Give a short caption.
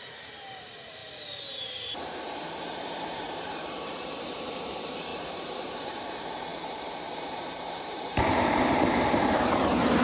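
Small homebuilt jet turbine engine running, heard in several cut-together clips: a high turbine whine over loud rushing exhaust noise.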